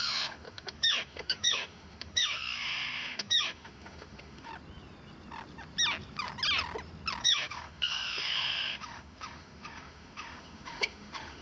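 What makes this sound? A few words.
avocet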